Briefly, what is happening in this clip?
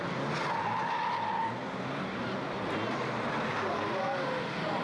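A pack of saloon stock cars racing, many engines revving at once over skidding tyres, as one continuous mix of engine and tyre noise.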